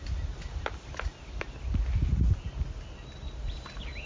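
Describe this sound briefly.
Person moving about a soil garden bed: low rumble and light scuffing of footsteps and handling.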